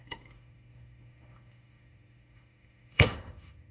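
Single-wire soap loaf cutter slicing a bar off a cold-process soap loaf: a faint click near the start, then one sharp, loud knock about three seconds in as the cut goes through.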